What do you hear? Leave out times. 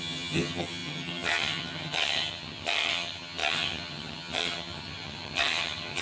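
Coachbuilding workshop noise.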